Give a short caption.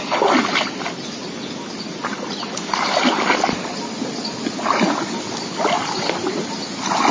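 Shallow floodwater sloshing and splashing around the legs of people wading through a flooded rice paddy, in short irregular bursts.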